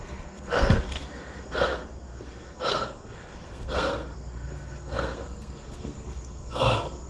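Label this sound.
footsteps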